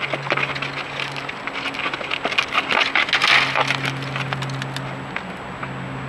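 Bighorn sheep hooves clicking and scraping on rock as the animals step over boulders: scattered sharp clicks, with a flurry of louder knocks and scrabbling about three seconds in, the loudest a single hard knock, then thinning out.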